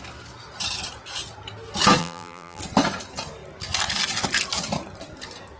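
Metal clinks and knocks from handling the casting flask and tools while opening up the mould: a few light taps, a sharp clank about two seconds in and another about a second later, then a couple of seconds of denser clatter.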